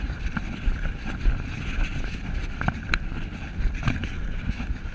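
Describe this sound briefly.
Wind and handling noise on a body-worn camera's microphone during a walk, a rough rumble with many small knocks and rustles over a steady hiss.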